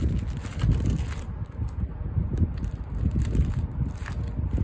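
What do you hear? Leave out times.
Thin plastic triangle-kimbap wrapping film crinkling and crackling as it is folded by hand around a rice-and-laver triangle, with many small crackles and soft handling bumps.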